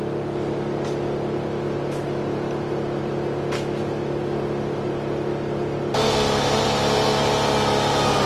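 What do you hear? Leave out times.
A steady engine drone with a few faint clicks.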